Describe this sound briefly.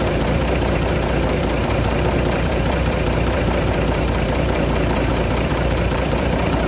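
Isuzu 6BG1 inline-six diesel engine idling steadily, running after a semi-overhaul.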